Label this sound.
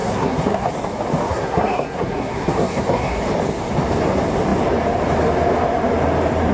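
train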